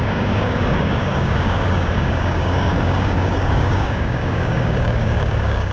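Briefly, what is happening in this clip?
Yamaha Raptor 700 quad's single-cylinder four-stroke engine running under load off-road, its pitch rising and falling with the throttle several times, over steady rushing noise.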